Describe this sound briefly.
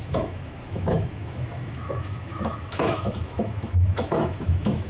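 Hand screwdriver turning screws into the metal top plate of a laboratory centrifuge.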